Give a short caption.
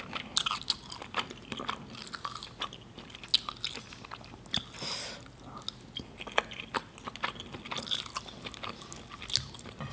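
Close-miked chewing of biryani rice and curry-sauced paneer, a steady stream of small wet mouth clicks and smacks.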